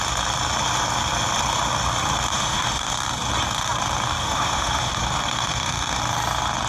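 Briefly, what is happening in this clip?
Several racing go-kart engines droning steadily as the karts run laps on a dirt oval, a thin high-pitched whine, heard as playback through a phone's speaker.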